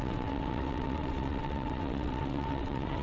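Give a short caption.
Brushless motors and propellers of a 3-inch FPV racing drone in flight: a steady whine that wavers slightly in pitch with throttle, heard through a low-fidelity onboard audio feed under a loud rushing noise.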